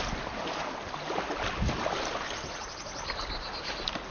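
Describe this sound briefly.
Shallow river water rippling and splashing over rocks around a moving kayak, with wind rumbling on the microphone.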